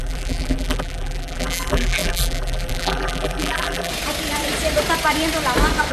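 Vehicle engine running with a low steady rumble, heard from inside the cab, with a couple of sharp knocks about one and a half seconds in. Voices come in near the end.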